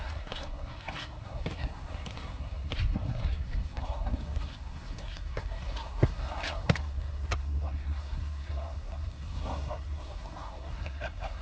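Footsteps on concrete stair steps, with a steady wind rumble on the microphone and people talking in the background at several points.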